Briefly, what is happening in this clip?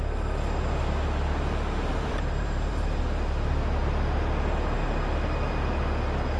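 Steady, loud rush of water from waterfalls and a mill channel, with a couple of faint clicks.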